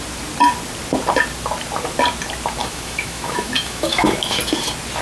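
A man drinking seltzer from a bottle: a string of soft swallowing gulps and small wet mouth clicks.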